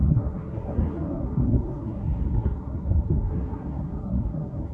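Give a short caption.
A distant engine droning, its pitch shifting slowly, under heavy wind buffeting on the microphone.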